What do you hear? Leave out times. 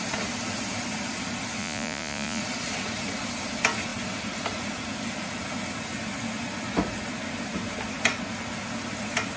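Onion, garlic and raw chicken pieces sizzling in oil in a nonstick frying pan.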